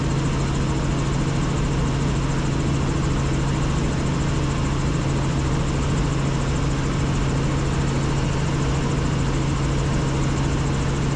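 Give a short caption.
Helicopter's engine and rotor running steadily: a constant drone with a strong low hum.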